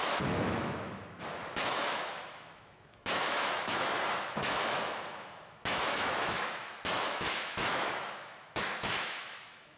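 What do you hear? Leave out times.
A GSG-16 .22 LR semi-automatic rifle fired rapidly at an indoor range: about twenty sharp shots in quick pairs and clusters with short pauses between them, each one ringing off in echo.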